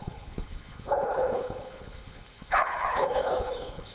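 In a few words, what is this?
dog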